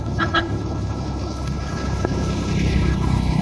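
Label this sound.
bus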